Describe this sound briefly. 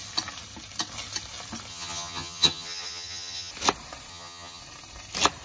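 Small whole crabs sizzling in hot oil in a pan while being stirred with chopsticks.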